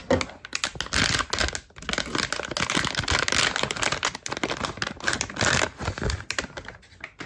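Thin plastic mystery pouch being handled and pulled open, giving a dense run of crinkles and sharp crackles, with louder clusters through the middle that thin out near the end.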